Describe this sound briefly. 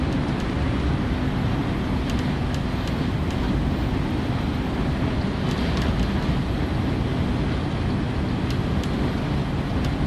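Steady driving noise inside the cab of a DAF XG+ truck at motorway speed: engine drone and tyre-on-road rumble, with a steady low hum running through it.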